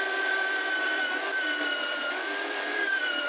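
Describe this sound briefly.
Homemade drill press running and boring into a wooden block.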